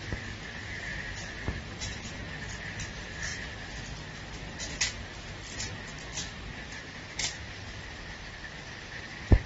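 Small scissors snipping the excess HD lace along a lace-front wig's hairline: about a dozen faint, irregular snips, starting about one and a half seconds in and stopping about seven and a half seconds in.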